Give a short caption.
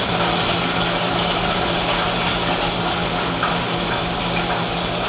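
Battered whiting pieces frying in hot oil: a steady sizzle.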